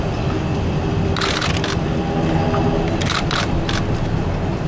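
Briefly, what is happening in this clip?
Camera shutters clicking, single shots and short rapid bursts, at a press photo call, over a low quiet background.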